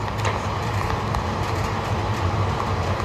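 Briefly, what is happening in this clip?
Steady low rumbling background noise with a faint click or two.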